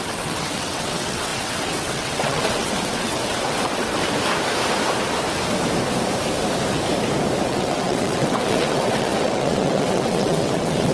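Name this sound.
water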